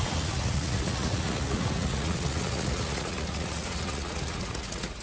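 A large load of grain seeds pouring down in a heavy avalanche onto a pile: a dense, rushing rattle with a deep low rumble underneath, thinning out near the end.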